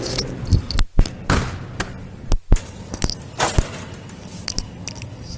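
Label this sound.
handling noise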